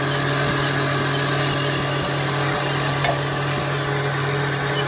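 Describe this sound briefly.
Kenwood Chef A701A stand mixer running steadily at speed 4, driving the A789 mincer attachment as it minces white fish: a constant motor hum with faint clicks from the auger and cutter.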